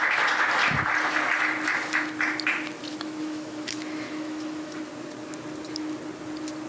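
Audience applauding at the end of a talk, the clapping dying away about two and a half seconds in, leaving a steady low hum.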